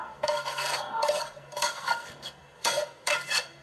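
A utensil scraping sauced penne out of a metal pot into a glass baking dish, broken by four or five sharp knocks of utensil and pot in the second half.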